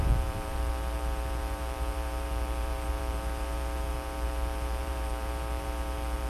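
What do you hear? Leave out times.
Steady electrical mains hum from the recording setup.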